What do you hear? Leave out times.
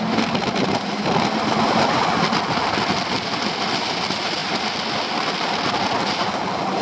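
Wind rushing over the microphone of a motorcycle moving downhill, with the Honda Pan-European ST1100's V4 engine running underneath.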